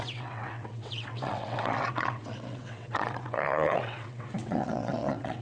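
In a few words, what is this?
dog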